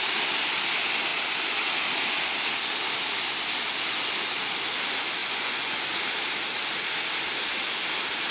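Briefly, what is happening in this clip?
Waterfall running low, a thin stream of water falling down a rock face and splashing into a pool below: a steady, even hiss of falling water.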